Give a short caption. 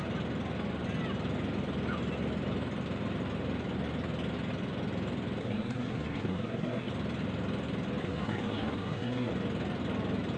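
A motor engine running steadily at an even idle, a constant low hum, with people's voices in the background.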